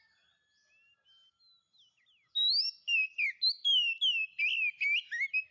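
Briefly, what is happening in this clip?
Oriental magpie-robin singing.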